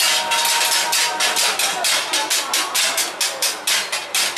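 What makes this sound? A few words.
hand gong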